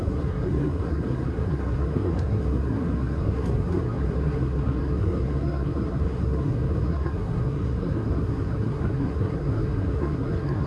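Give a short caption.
Airbus A220 cabin noise from a window seat: the steady rumble of the Pratt & Whitney PW1500G geared turbofans and airflow, with faint steady engine tones, during the landing approach.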